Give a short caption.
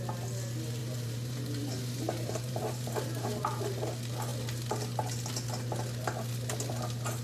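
Garlic frying in oil in a nonstick pan, sizzling steadily, while cooked rice is spooned in from a stainless steel bowl: a spoon scrapes and taps against the bowl and pan many times.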